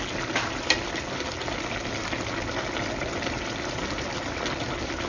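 A pan of squash, long beans and eggplant simmering in shrimp-paste sauce: a quiet, steady bubbling hiss, with a couple of faint clicks about a second in.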